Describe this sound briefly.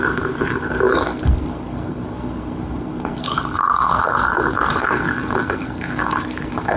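Tea poured from a pot into two porcelain cups, one after the other.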